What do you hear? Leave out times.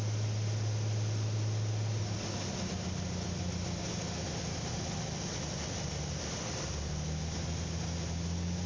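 Cessna U206F's six-cylinder piston engine and propeller heard from inside the cockpit on landing approach.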